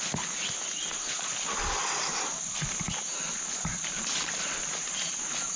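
Footsteps through dry leaf litter on a rainforest trail, with a few sharp snaps of twigs and a rustle of leaves, over a steady high insect drone.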